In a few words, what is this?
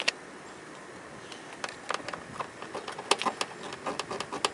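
screwdriver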